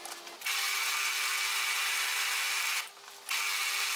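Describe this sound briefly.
A hand-lever bench shear clunks as it cuts steel strip.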